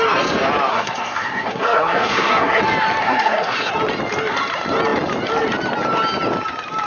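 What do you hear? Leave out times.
Many voices from softball players and spectators shouting and cheering over one another, with several long held yells.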